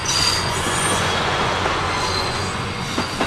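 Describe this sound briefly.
KiHa E130 series diesel railcar passing close by: its diesel engine running with a steady low hum and its wheels squealing high on the rails.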